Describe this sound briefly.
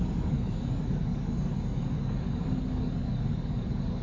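Cabin ride noise of a Hamburg DT5 U-Bahn train running: a steady low rumble of the wheels on the track.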